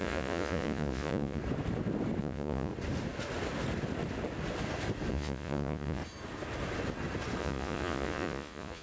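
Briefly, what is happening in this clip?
CN freight train's covered hopper and tank cars rolling past close by: a steady, loud rumble of steel wheels on rail, with scattered clicks.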